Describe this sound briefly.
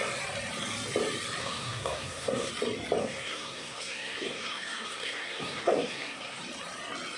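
Shallots and tomato pieces sizzling in hot oil in a pot, stirred with a wooden spatula that knocks and scrapes against the pot now and then.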